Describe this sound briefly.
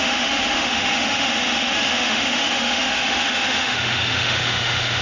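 MTU 16V2000 M96L V16 marine diesel engine idling steadily.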